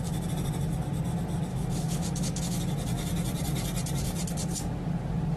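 Graphite pencil scratching across drawing paper in a quick run of short shading strokes. The strokes grow louder about one and a half seconds in and stop about four and a half seconds in, over a steady low room hum.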